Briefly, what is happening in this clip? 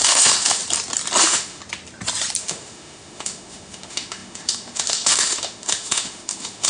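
Foil wrapper of a 2020 Panini Select football card pack crinkling in irregular bursts as it is handled and torn open.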